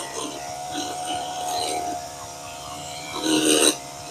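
Wild Badger walk-behind power edger's small four-stroke engine running with a steady buzz, getting louder for about half a second around three and a half seconds in.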